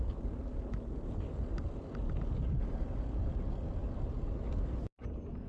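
Ride noise from an e-bike under way: wind rumbling on the microphone and tyres rolling, with scattered small ticks. The sound cuts out for a moment about four and a half seconds in.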